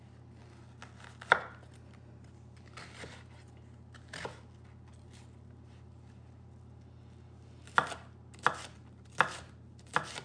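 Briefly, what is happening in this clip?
Chef's knife chopping an onion on a wooden cutting board.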